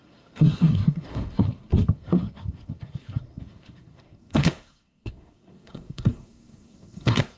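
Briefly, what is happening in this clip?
Knocks, thuds and wood scraping as a pine board is pried off the wall-ceiling joint.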